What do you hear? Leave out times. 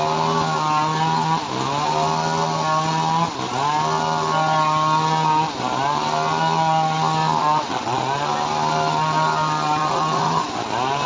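Homemade engine-driven srekel sawmill ripping a teak log. The engine runs loud and steady.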